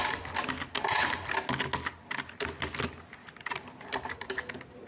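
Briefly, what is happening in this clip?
Typing on a computer keyboard.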